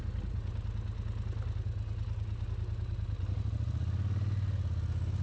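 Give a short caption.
An ATV engine runs steadily under throttle as it is ridden over rough ground.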